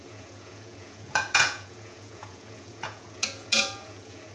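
A steel spoon clinking and scraping against a steel cooking pot as spice powder is worked into a thick onion-tomato masala, a few sharp strikes about a second in and again two and a half to three and a half seconds in. Under it is a steady low sizzle of the masala frying.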